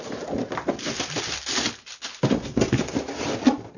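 Cardboard shipping box being handled: flaps rustling and scraping as the boxed contents are pulled out, with a brief lull about two seconds in.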